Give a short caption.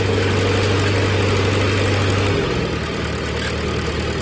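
Farmall Super C tractor engine running as it is driven.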